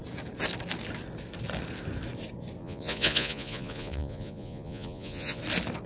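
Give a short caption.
Thin Bible pages rustling as they are leafed through to find a passage, with several short bursts of page-turning.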